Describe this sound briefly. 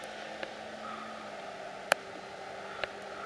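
Electric RC Yak 54's motor and propeller running, a faint steady low tone under a hiss of noise. Sharp clicks cut through it.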